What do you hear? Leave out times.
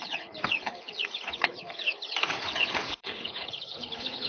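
Many small chicks cheeping continuously in a dense chatter of quick, high chirps. Scattered clicks and knocks come from hand tools on the wire mesh.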